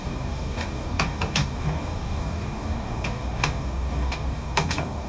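Light, scattered clicks and taps of hand tools and metal or plastic parts being handled while a chainsaw is reassembled, coming unevenly in small clusters about nine times.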